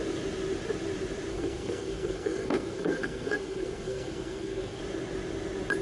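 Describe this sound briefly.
Short metal clinks and taps of a stainless steel coffee tamper and filter basket as ground coffee is tamped, over a steady hum.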